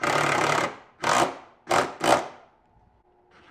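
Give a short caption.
Cordless impact driver hammering exhaust hanger bolts tight, in bursts.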